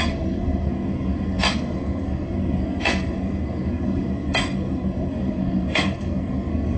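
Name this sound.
metronome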